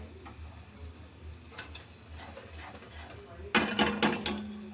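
Metal spoon stirring and scraping thick masala in a metal kadhai, with soft scrapes and clicks, then a quick run of loud metallic clanks with a short ring near the end as the spoon knocks against the pan.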